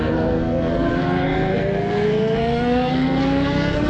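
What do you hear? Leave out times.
Kawasaki Z900 inline-four motorcycle engine running on the move, its note rising steadily in pitch, over the rush of wind and road noise.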